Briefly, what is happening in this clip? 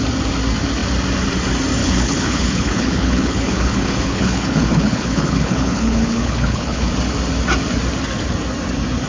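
Caterpillar 320D2 GC hydraulic excavator's diesel engine running steadily under digging load, with a few short, sharp metallic knocks from the working boom and bucket.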